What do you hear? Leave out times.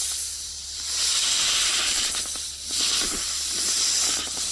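Snake hissing: loud, breathy hiss in about three long swells that rise and fade, over a faint steady low hum.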